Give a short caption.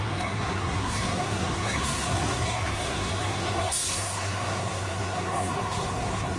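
Freight train of covered hoppers and tank cars rolling past close by, a steady rumble of wheels on rail.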